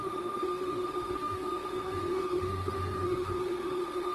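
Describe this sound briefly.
CNY E900 computerized embroidery machine stitching a design: a steady motor hum with a whine that keeps stepping between two pitches.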